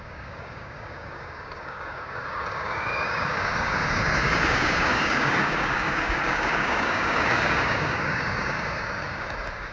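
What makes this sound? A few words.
roller coaster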